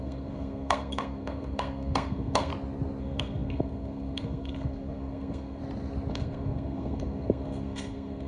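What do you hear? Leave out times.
Small plastic cosmetic tubes and caps being handled.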